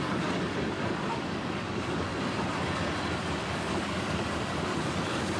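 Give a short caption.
Covered hopper cars of a freight train rolling past, the steady rumble and clatter of steel wheels on the rails.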